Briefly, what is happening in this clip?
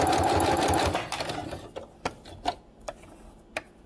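Electric domestic sewing machine stitching two layers of fabric in short runs.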